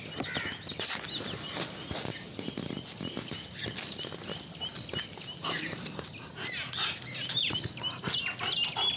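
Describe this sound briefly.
Small birds chirping in the background.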